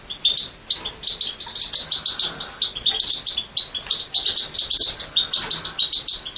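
Female European goldfinch calling: one short, high chirp repeated quickly, several a second, in runs with brief gaps.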